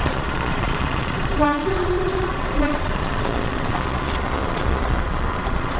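A Class 121 'Bubble Car' diesel railcar running under power as it pulls away, with a two-tone train horn sounding about one and a half seconds in: a short low note, a longer higher note, then a short low note again.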